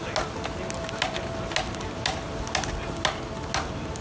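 Sharp, evenly spaced knocks of a tool striking wood, about two a second, eight strikes in all.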